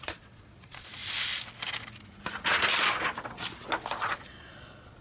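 Sheets of paper being slid and handled on a tabletop: a soft swish about a second in, then rustling with light taps around three seconds in.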